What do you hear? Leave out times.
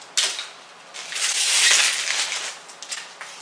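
Household handling noises in quick succession: rustling, clicks, clinks and knocks of things being moved, unpacked and put away.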